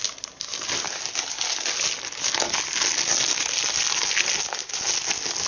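Clear plastic film crinkling and crackling as it is pulled off a small stretched canvas.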